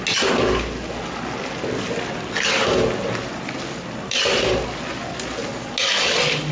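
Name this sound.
spatula stirring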